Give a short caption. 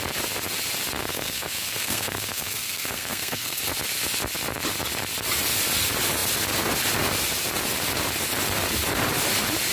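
Sliced mustard green stems and mushrooms sizzling as they are stir-fried in a stainless-steel wok, with a metal spatula scraping and turning them against the pan.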